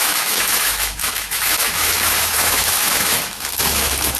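Plastic packaging crinkling and crackling as it is handled and opened to get at bags of diamond-painting drills.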